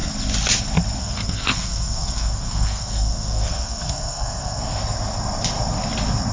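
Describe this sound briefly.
Steady high-pitched drone of insects, with a few sharp snaps.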